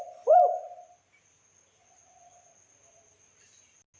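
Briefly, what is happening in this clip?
Spotted dove cooing in repeated phrases, each a run of several short rising-and-falling coo notes. Four phrases follow close on one another.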